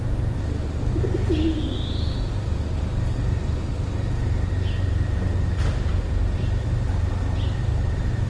Place du Maréchal Foch, La Rochelle, France - La Rochelle Saturday morning pré-deconfinement?
La Rochelle Saturday morning pré-deconfinement?
it runs this morning at 7 a.m.
4 x DPA 4022 dans 2 x CINELA COSI & rycote ORTF . Mix 2000 AETA . edirol R4pro
France métropolitaine, France, 25 April 2020, 07:10